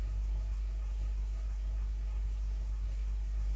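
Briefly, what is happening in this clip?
Loud, steady electrical hum with a flickering low buzz riding over it.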